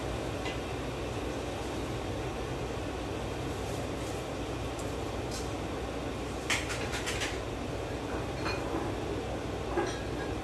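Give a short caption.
Kitchen work at the stove: aluminium pots and utensils clinking a dozen or so times over a steady low hum.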